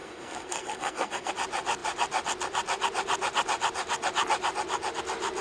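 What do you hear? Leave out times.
Small wood saw of a Swiss Army knife cutting into a forked wooden branch with quick back-and-forth strokes. A few light strokes come first.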